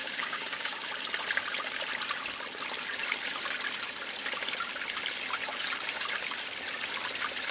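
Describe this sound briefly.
Spring water gushing out of bedrock and trickling over rocks, a steady, continuous flow.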